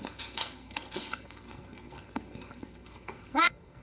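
A dog licking and smacking its lips over a treat, a string of soft wet clicks. About three and a half seconds in, a brief sharp squeal rising in pitch, the loudest sound.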